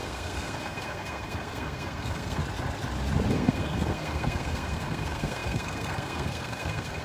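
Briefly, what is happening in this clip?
Grapple truck's diesel engine running steadily to drive the hydraulics as its dump body tips up and settles back down.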